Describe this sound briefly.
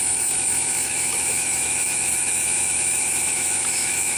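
Steady background noise: a low hum with a high, even drone over it, and a few faint clicks.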